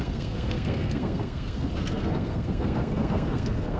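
Steady wind rushing over the microphone of a mountain bike rider's camera while riding a dirt trail at speed, with the tyres rolling over dirt and the bike rattling in scattered light clicks.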